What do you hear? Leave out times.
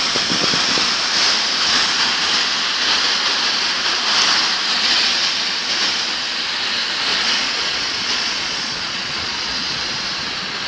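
Container freight train rolling past.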